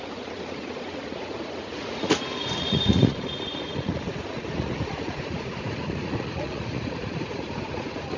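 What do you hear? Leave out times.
Steady background rumble and hiss.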